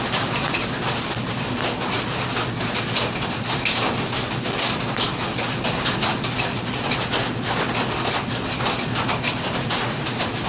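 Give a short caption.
Rain pattering steadily on the roof of a concrete-block animal house, a dense run of fine irregular taps.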